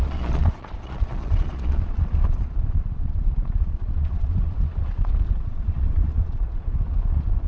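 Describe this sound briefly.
Wind buffeting and low road rumble on a camera mounted beside a car's front wheel, with the tyre crunching over a gravel and leaf-covered dirt road and small stones ticking.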